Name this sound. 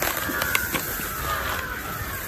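crow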